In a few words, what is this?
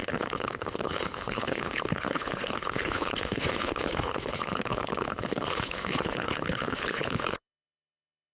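rain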